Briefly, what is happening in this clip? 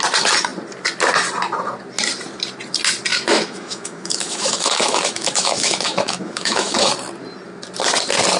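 Unboxing by hand: a small cardboard box opened and a paper instruction leaflet rustling and crinkling, with small taps and clicks as the plastic module is handled. The sounds come in irregular bursts.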